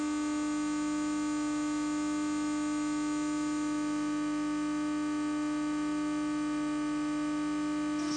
Ixelles, Belgium - Electromagnetic travel
Electromagnetic travel inside a train, recorded with a telephone coil pickup stick on the window. Train waiting in the Bruxelles-Luxembourg station, and going threw the Bruxelles-Schuman station.